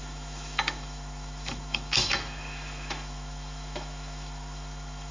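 Socket wrench clicking in scattered, irregular ticks as a nut is tightened to draw a wheel stud into a hub flange, the loudest click about halfway through. A steady low hum runs underneath.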